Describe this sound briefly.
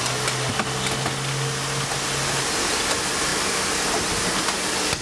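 Steady loud machine noise: a low engine-like hum under a wide hiss.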